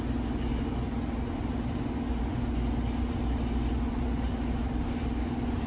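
A steady low mechanical hum with a held tone in it, unchanging throughout.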